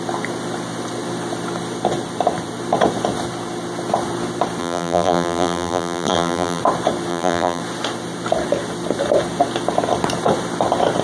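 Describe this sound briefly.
A pit bull gnawing on a chew toy: irregular wet clicks, squishes and crunches that come in clusters, over a steady low hum.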